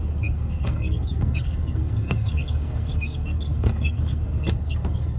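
Young chicks peeping, a string of short high chirps, with scattered light clicks over a steady low hum.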